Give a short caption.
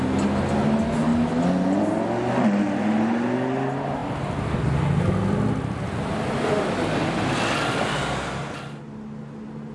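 Lamborghini Huracán V10 engines accelerating away through city traffic, the revs climbing again and again through the gears. There are several loud passes.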